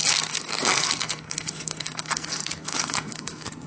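Plastic-foil wrapper of a Yu-Gi-Oh booster pack being torn open and crinkled by hand, loudest in the first second or so, then quieter scattered crackles near the end.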